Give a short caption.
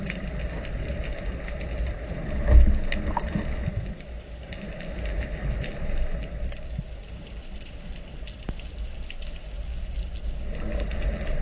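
Underwater ambience picked up by a camera mounted on a speargun.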